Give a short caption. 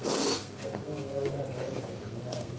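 Close-up hand-eating sounds: quiet chewing and wet mouth noises as fingers mop food from a steel plate.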